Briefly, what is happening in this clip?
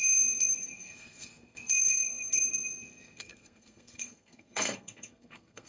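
Door bells hung on spring rods, shaken by hand so the clapper rings them.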